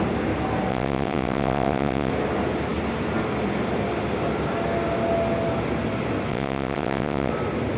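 A high-speed catamaran ferry's MTU diesel engines running hard as it manoeuvres away from the pier: a steady deep rumble with the churn of its wake, and faint whining tones that drift slightly in pitch.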